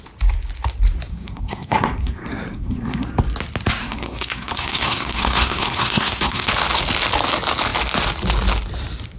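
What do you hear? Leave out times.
Cellophane shrink wrap being torn and peeled off a plastic Blu-ray case, crinkling, with sharp clicks now and then.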